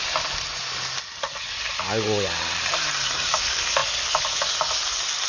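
Meat sizzling and frying on a hot pan: a steady hiss with scattered sharp pops of spitting fat.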